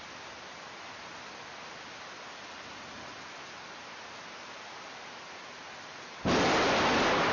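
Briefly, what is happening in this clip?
Steady rain.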